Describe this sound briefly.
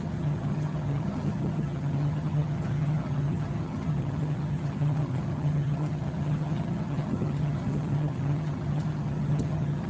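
A steady low mechanical hum with a rushing noise over it, unchanging throughout, with faint small clicks scattered on top.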